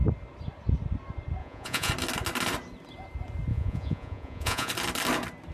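Gasless flux-cored MIG welder arc crackling in two short bursts of about a second each, like tack welds. A couple of sharp knocks come near the start.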